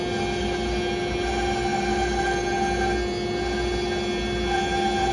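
CNC router spindle running and cutting into a wooden board, a steady hum with several held tones over a noisy rush.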